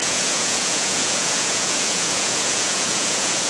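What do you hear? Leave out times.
Amicalola Falls, a tall mountain waterfall, rushing down its rock cascades: a loud, steady hiss of falling water.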